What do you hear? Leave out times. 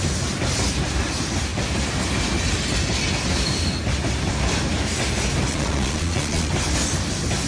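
Freight train of rail tank cars rolling past close by: a steady rumble of wheels on rails with clickety-clack over the rail joints.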